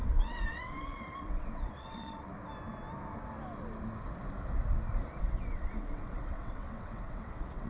skrizkovska, folk garden
weekend at the gardens, people playing jazz, birds and kid singing